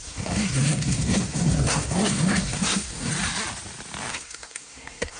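Rustling and scuffing as a person climbs out through the door of a snow-covered tent, with a few sharp crunches near the end.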